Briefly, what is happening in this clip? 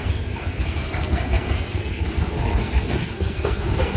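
Loaded-or-empty coal cars of a freight train rolling past. The steel wheels on the rails make a steady low rumble with irregular clatter.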